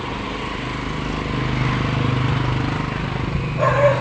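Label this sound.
dog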